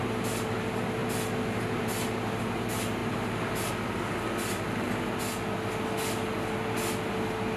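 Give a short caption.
Steady hum of kitchen machinery.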